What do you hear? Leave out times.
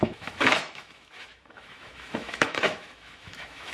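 Packing material and cardboard rustling and crinkling as wrapped items are dug out of a shipping box, with a few sharper knocks of boxes and packaging being handled.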